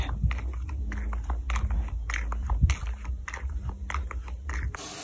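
Footsteps in slide sandals on paving slabs: irregular clicks and scuffs over a low steady rumble, which stop abruptly about four and a half seconds in.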